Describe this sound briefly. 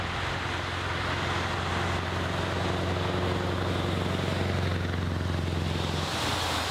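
Scania R164L 480's 16-litre V8 with straight pipes, a deep exhaust note as the truck and trailer approach and pass close by.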